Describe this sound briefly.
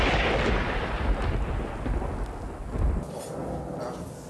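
Rain with a low rumble of wind on an outdoor microphone.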